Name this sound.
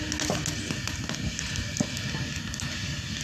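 rake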